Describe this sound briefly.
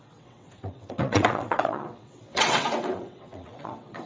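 Table football game in play: the ball being struck by the plastic players and knocking against the table walls, with rods clacking, making a string of sharp irregular knocks and bangs.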